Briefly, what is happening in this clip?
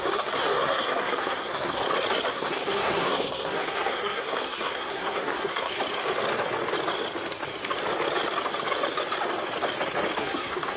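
Electric RC truck driving and spinning donuts on gravel: its motor and drivetrain whine while the tyres scatter loose stones.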